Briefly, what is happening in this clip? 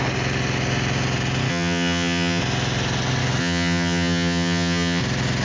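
Snowmobile engine running at a steady cruising speed, a continuous drone.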